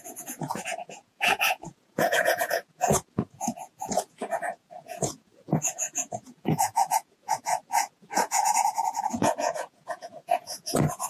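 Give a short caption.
Stylus drawing on an iPad Pro's glass screen: short strokes starting and stopping with brief pauses, and a few sharp taps of the nib now and then.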